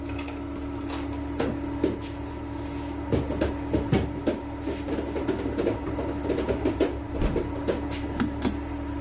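Kitchen bowls, plates and utensils knocking and clattering as they are handled and set down, a scatter of short knocks over a steady hum.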